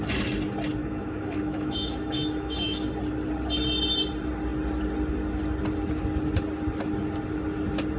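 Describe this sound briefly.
JUKI industrial sewing machine running: a steady motor hum with stretches of stitching and scattered clicks.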